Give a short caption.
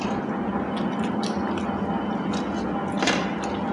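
People eating rice by hand from steel pots.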